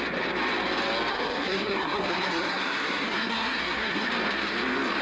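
Two-stroke motocross motorcycle engines running and revving, their pitch rising and falling, heard through a Super 8 sound camera's microphone with heavy hiss.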